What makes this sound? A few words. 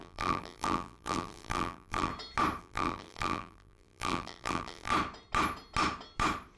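anvil hammering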